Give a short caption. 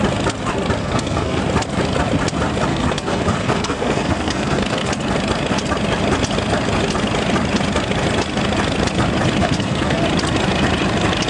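Case steam traction engine running with its exhaust chuffing.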